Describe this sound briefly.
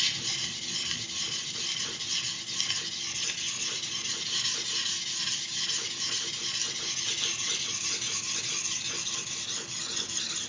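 Steel knife edge stroked back and forth over a wet 1000 grit whetstone, a steady run of closely spaced gritty scraping strokes, working up a burr on the first side of the blade.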